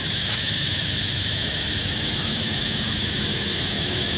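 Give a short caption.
Steady, high-pitched drone of an insect chorus, unchanging, with a few faint clicks.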